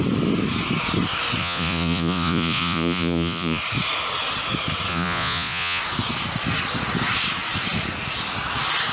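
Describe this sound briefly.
Loud, steady roar of a large blaze burning close by, with no clear pitch.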